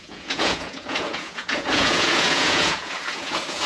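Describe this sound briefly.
A heavy paper sugar sack being handled and torn open by hand: a long run of paper rustling and crinkling with a few short breaks.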